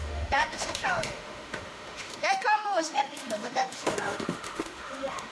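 Children talking, with a single sharp click about three and a half seconds in from a plastic Beyblade top being handled and snapped together.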